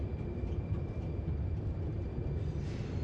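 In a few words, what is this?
escalator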